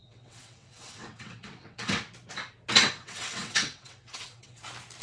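Craft supplies handled on a desk: clear plastic stamps and card stock being picked up and set down, giving scattered taps, clicks and rustles, the sharpest about two and a half seconds in.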